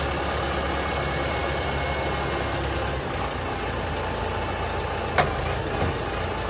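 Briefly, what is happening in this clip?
Diesel engine of a self-loading concrete mixer running steadily as the machine works, its pitch shifting a couple of times.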